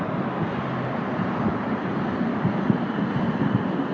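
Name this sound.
light rail train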